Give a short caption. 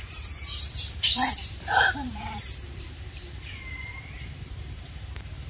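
Long-tailed macaques calling.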